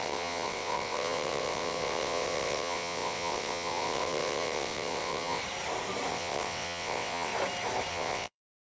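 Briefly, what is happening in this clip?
Monoprice Select Plus 3D printer printing: the motors whine in shifting pitches as the print head moves back and forth, over the steady hiss of its cooling fans.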